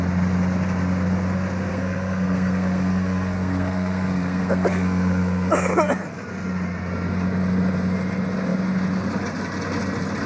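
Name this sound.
combine harvester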